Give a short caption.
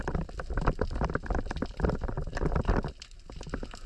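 Underwater sound through a spearfishing camera: dense crackling and knocking over rushing, bubbling water, loudest while a speared fish is being handled.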